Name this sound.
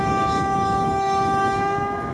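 train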